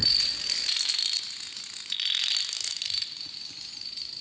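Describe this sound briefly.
A long chain of small dominoes toppling on a concrete floor: a fast, continuous clatter of clicks.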